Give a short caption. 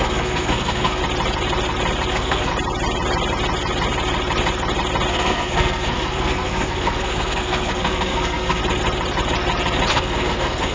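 An engine idling steadily, with an even, unchanging drone.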